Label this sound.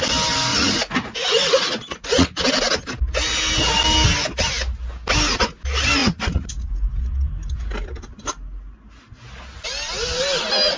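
drill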